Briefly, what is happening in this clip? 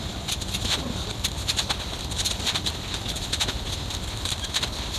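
Spade digging and turning garden soil, played back sped up: a fast, irregular run of sharp clicks and scrapes.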